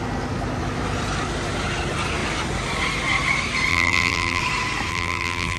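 A motor engine running steadily with a low hum. About one and a half seconds in, a high, steady whine joins it.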